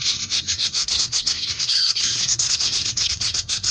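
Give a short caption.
Bird-lure recording of many small songbirds calling at once.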